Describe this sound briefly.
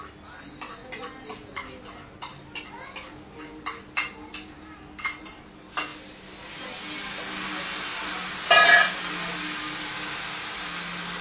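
Steel utensils clinking.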